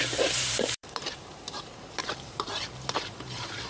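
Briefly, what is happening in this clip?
Chili and garlic paste frying in oil in a steel wok, sizzling while a metal spatula stirs and scrapes against the pan.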